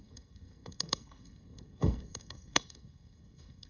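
Wood campfire burning with a low background hiss and a few sharp crackles and pops, two louder pops about two seconds in and just under three seconds in.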